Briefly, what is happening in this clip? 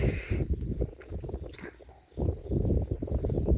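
Wind buffeting the microphone in gusts.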